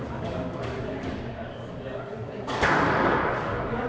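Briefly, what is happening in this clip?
Squash rally: the ball struck by rackets and hitting the court walls in a run of sharp thuds and smacks, echoing in a large hall, with people talking throughout.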